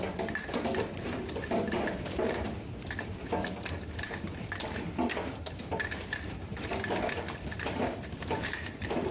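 Hailstones pelting a wooden deck and a glass door: a dense, irregular clatter of many small hits.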